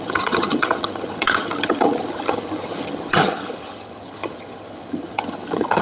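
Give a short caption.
Plastic wiring-harness connectors being pushed into the door's electrical plugs, giving a series of sharp, irregularly spaced clicks and knocks with faint handling noise between them.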